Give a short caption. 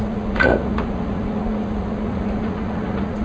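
A steady electrical hum under a few scattered light clicks and taps of a small hand tool on a wooden frame piece.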